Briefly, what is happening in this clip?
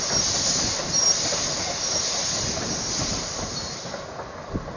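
Loud steady hiss of steam from a 15-inch-gauge, one-third-scale steam locomotive moving slowly over the yard's pointwork.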